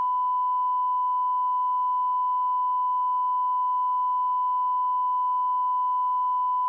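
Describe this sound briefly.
Steady 1 kHz reference tone, the line-up tone played with colour bars for setting audio levels.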